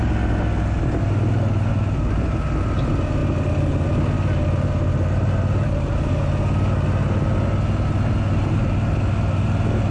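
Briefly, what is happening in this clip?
Moto Guzzi V7 III Racer's air-cooled transverse V-twin running under way, its engine speed rising and falling gently as the motorcycle is ridden.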